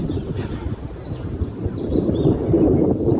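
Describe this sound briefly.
Outdoor ambience.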